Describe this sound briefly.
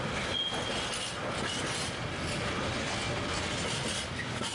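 Bombardier Traxx electric locomotive hauling a container freight train past.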